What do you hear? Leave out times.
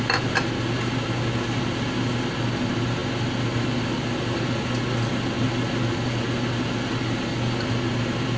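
Steady low fan-like hum from a kitchen cooking appliance.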